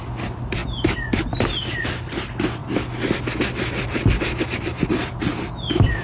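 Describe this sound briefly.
Horsehair brush scrubbing a leather Keen Targhee III hiking boot, the bristles rasping in short repeated strokes.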